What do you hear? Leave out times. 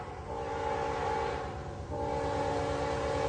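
CSX freight train's locomotive horn sounding three blasts.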